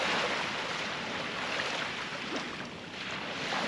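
Sea surf breaking and washing up a beach: one wave's wash fades about three seconds in, and the next swells up near the end.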